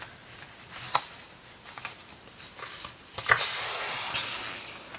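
Pages of a large hardcover art book being handled: a light tap about a second in. Then, about three and a half seconds in, a page is turned with a crisp paper rustle that lasts a second or so.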